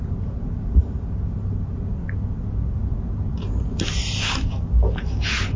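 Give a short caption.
Industrial hose-fed steam iron releasing steam as it presses fabric.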